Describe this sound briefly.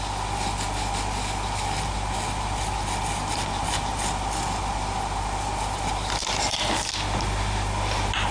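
Pastel pencil scratching faintly on Pastelmat paper as a dog's pupil is darkened with short strokes, over a steady low hum.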